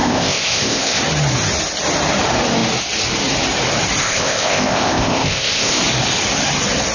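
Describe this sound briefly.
Carpet extraction wand hissing steadily as it is worked across the carpet, spraying and sucking up cleaning water.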